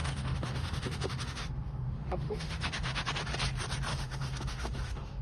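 Small bristle brush scrubbing a soapy sneaker upper in rapid back-and-forth strokes, a fast scratchy rasp. The scrubbing breaks off briefly about one and a half seconds in, then resumes and fades near the end.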